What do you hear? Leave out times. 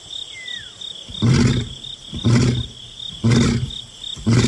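Male lion roaring.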